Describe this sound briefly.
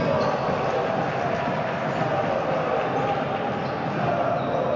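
Live basketball game sound in an arena: a basketball dribbling on the hardwood court amid players' and spectators' shouting voices, all echoing in a large hall.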